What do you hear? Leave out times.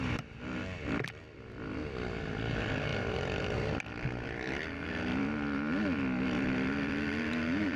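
Dirt bike engine heard from on board, revving up and down through the gears at race pace, its pitch rising and falling over and over. There are several short drops where the throttle is shut.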